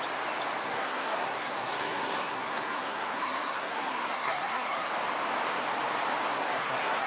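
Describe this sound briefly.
Steady hiss of distant city traffic, with many short, high, falling chirps scattered throughout.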